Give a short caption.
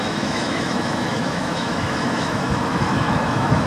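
Steam-hauled passenger train pulling slowly away from a station platform: a steady, noisy rumble and hiss.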